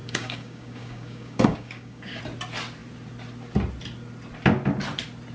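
A few sharp knocks and clunks of kitchen containers being handled on the counter: one about one and a half seconds in, then a cluster between four and five seconds in, over a steady low hum.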